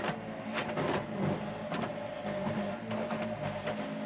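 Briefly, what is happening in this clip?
Yanmar mini excavator's diesel engine running steadily as it digs, with sharp knocks and scrapes from the steel bucket working into rocky ground.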